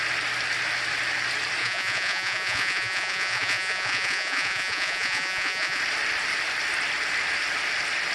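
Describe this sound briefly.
T-bone steaks sizzling steadily in garlic butter in a hot cast iron skillet.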